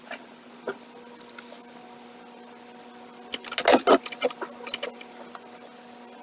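Small hard makeup items clattering as they are handled and set down: a quick cluster of clicks and rattles about three and a half seconds in, then a few lighter clicks, over a faint steady hum.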